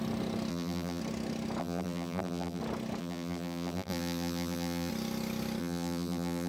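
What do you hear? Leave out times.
Small petrol water-pump engine of an alkon longboat running steadily under way, with the hiss of water along the hull.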